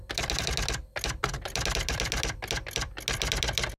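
Typewriter keys striking in quick runs of sharp clicks, with short pauses between runs, stopping about three and a half seconds in.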